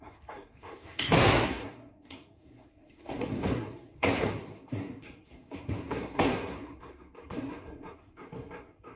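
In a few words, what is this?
dog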